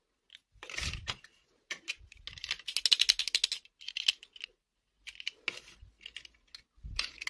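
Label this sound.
plastic toys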